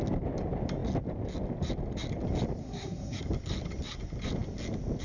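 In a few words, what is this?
ratchet wrench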